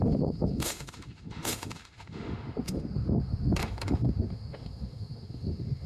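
Two shotgun shots about a second apart, a pair fired at clay targets, the second trailing off in a short echo.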